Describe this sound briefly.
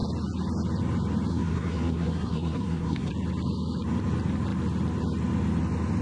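Light aircraft's piston engine droning steadily in flight, with a hiss above it that cuts in and out.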